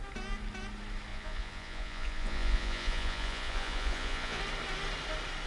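Sea water washing and surging against the shore, with wind rumbling on the microphone.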